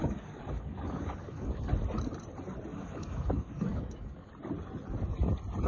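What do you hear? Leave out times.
Wind buffeting the microphone on a small boat at sea, in uneven gusts, with water sloshing against the hull.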